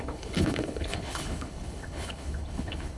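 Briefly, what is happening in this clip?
Steady low rumble of wind and water around a small fishing boat.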